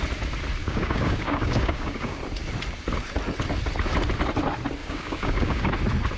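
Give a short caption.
Specialized Turbo Levo Gen 3 e-mountain bike on a fast descent over a dirt trail: tyres rumbling on the ground and the bike clattering with many quick knocks over roots and rocks, under steady wind buffeting on the microphone.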